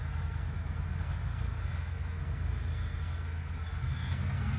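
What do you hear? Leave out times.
Off-road 4x4's engine running steadily.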